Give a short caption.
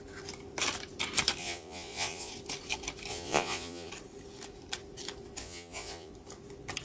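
Stiff Kent paper being handled and its tabs pushed into slots.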